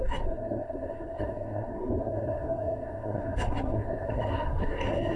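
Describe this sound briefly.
Muffled sound from a camera underwater.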